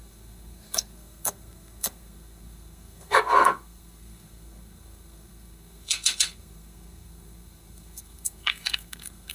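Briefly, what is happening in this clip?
Small clicks and taps of nail polish bottles being handled: glass bottles and their plastic caps knocking, and caps being twisted open.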